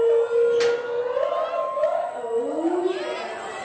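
Several people whooping and yelling in long, wavering held notes, one voice high and a lower one gliding upward about two and a half seconds in, as a flying roller coaster train moves through the station. A single sharp clack comes just under a second in.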